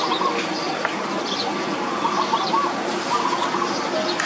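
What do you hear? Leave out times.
Birds chirping and calling.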